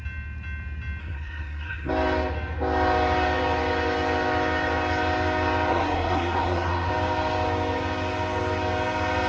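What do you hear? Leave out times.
Horn of a freight train led by GE Evolution Series (GEVO) diesel locomotives sounding for a grade crossing.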